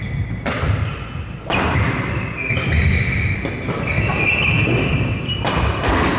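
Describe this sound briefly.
Badminton doubles rally: repeated sharp cracks of rackets striking the shuttlecock, more than a dozen hits, with shoes squeaking briefly on the court mat between strokes.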